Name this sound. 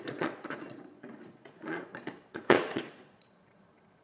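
hand tools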